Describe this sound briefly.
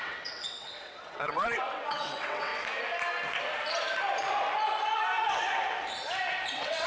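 Basketball game on a hardwood gym floor: a ball bouncing, indistinct voices of players and spectators echoing through the hall, and several sharp sneaker squeaks.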